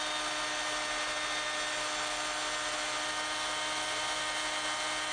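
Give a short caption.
Handheld hair dryer running steadily: a constant motor-and-fan whine over the rush of blown air.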